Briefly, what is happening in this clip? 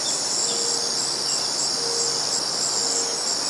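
Steady, high-pitched insect chorus with a fine pulsing trill, with a few short faint chirps now and then.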